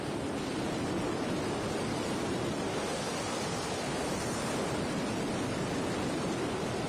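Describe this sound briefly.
Strong wind rushing steadily over the microphone, with slight surges and no let-up.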